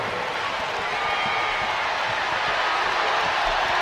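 Arena crowd noise: a steady wash of cheering and chatter from the basketball crowd after a home basket.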